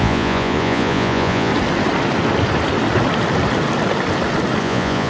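Mountain river rushing over rocks in a shallow whitewater rapid: a steady, even rush of water.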